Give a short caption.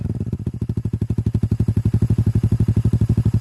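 Suzuki Raider R150 Fi's single-cylinder four-stroke engine, heard through its exhaust muffler, revved in quick throttle blips.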